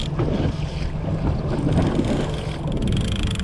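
Yamaha outboard motor running at slow trolling pace, with water rushing along the inflatable hull, while line for a trolling lure is let out from a lever-drag reel. From about two and a half seconds in, the reel's clicker ticks rapidly.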